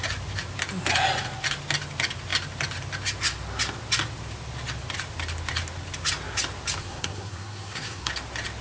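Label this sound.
stirring fork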